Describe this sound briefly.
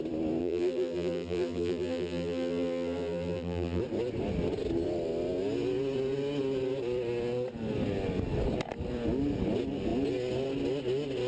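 Racing three-wheeler's engine under hard throttle.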